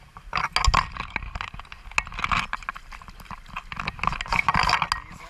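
River water splashing and sloshing close to the microphone, with irregular clicks and knocks, as a caught brown trout is unhooked and let go back into the river. The splashing comes in two busier spells, about half a second in and again near the end.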